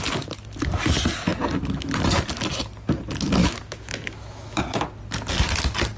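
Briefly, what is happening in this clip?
Clear packing tape being peeled and torn from a cardboard shoebox: crinkling tape and rustling, scraping cardboard with small knocks, in irregular bursts.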